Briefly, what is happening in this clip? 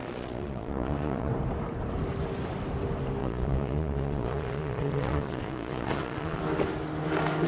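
Outboard motor on a small skiff running at speed, a steady engine hum under the rush of water and spray.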